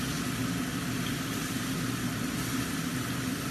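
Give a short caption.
Steady hum of a kitchen range hood fan, with the even sizzle of mackerel frying in oil in a lidded wok.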